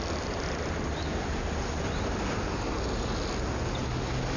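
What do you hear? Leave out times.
Steady rushing of river water flowing over stones.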